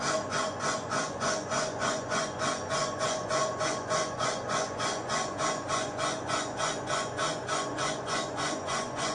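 Vertical CNC wheel repair lathe (DCM35P-2) turning a spinning alloy wheel, the cutting tool scraping across the wheel face in an even rasping rhythm of about three to four pulses a second, with a faint steady tone underneath.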